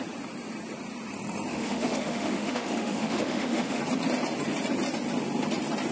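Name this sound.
backhoe engine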